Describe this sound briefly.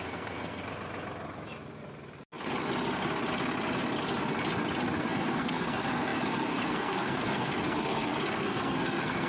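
Sonalika DI 745 tractor's diesel engine running while it pulls a trailer heavily loaded with fodder.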